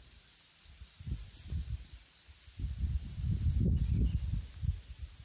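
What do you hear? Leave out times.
A steady chorus of insects chirping in a fast pulsing trill.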